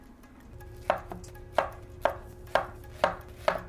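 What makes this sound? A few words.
knife chopping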